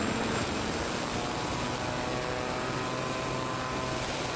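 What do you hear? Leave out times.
Radio-controlled model aircraft's motor and propeller running steadily, heard from on board over a constant rush of air.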